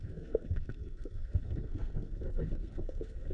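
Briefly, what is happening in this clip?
Water gurgling and sloshing right at the microphone, muffled and low-pitched, with scattered small clicks.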